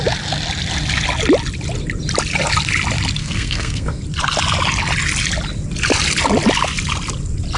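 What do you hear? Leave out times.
Topwater lure being reeled across calm water, churning and splashing the surface in runs broken by several short pauses.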